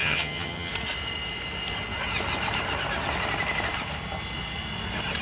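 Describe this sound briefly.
Radio-controlled hydraulic model excavators working: a steady high whine from the hydraulic pump, with motor whines that rise and fall in pitch as the arm and bucket move, and a few sharp clicks.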